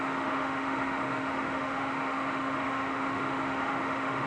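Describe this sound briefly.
Geared-head drill press running steadily with a carbide cutter grinding into a broken hardened dowel pin in a camshaft's end.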